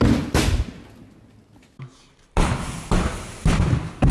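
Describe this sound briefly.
A run of special-effects pyrotechnic explosions.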